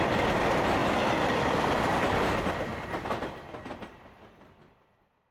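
Metro-North commuter train running past an elevated station platform, its wheels clattering on the rails. The sound holds loud for about two and a half seconds, then fades away to near silence as the train leaves.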